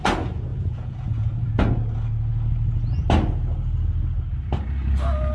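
Heavy earthmoving machinery running with a steady low engine drone, with four sharp knocks about a second and a half apart. A short steady tone starts near the end.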